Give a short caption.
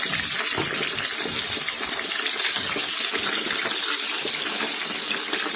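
Small slit eggplants deep-frying in plenty of hot oil.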